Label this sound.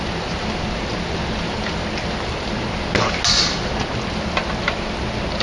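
airsoft rifle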